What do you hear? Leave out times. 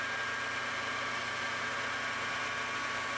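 Enco metal lathe running at about 1550 RPM with a steady whine as the tool turns along an aluminum pulley blank.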